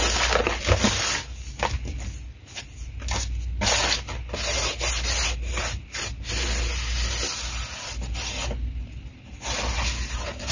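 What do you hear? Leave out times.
A hand crumbling, rubbing and sprinkling dry cement powder and gritty soil in a plastic tub: crackling, gritty rustling as clumps are squeezed and grains and pebbles fall, in stretches broken by brief pauses.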